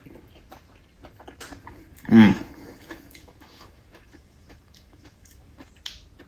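A person chewing crunchy cooked curly dock stalks, with faint crunching clicks throughout and a short hummed vocal sound about two and a half seconds in.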